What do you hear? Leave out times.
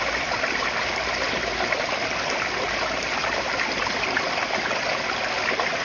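Water running down a rock-lined garden stream into a pond.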